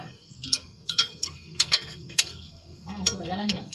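Irregular sharp metallic clicks and clinks of a hand wrench working on the fuel-line fittings of a Nissan Diesel TZA520 V8 diesel engine.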